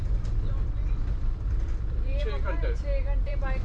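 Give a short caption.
Open-top double-decker bus in motion: a steady low rumble of the engine and road running, with wind buffeting from the open upper deck. Passengers' voices come and go over it.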